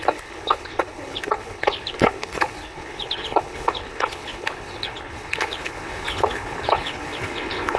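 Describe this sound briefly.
Silkie hen and week-old chicks foraging close by.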